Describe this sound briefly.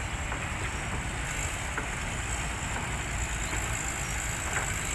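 Caterpillar hydraulic excavator working a pile of sand and gravel: its diesel engine runs steadily, with irregular clanks and knocks from the bucket scraping into the pile.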